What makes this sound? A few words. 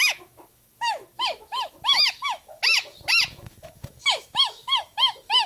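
parakeet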